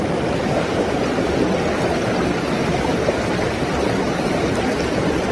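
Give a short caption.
Shallow mountain stream running steadily over a pebbly riffle.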